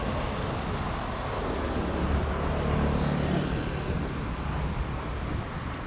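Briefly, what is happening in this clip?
City road traffic from a moving bicycle: a steady roar of cars and motorbikes passing close by.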